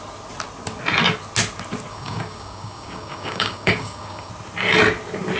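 Plastic K'nex rods and connectors clicking and knocking as the model is handled and set down on a wooden table. There are a few scattered faint clicks and short rustles, and the sharpest click, about one and a half seconds in, is the loudest.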